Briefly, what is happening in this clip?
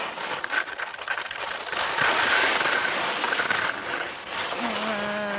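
Skis scraping and chattering over crusty spring snow and through heather: a loud, rough, continuous hiss.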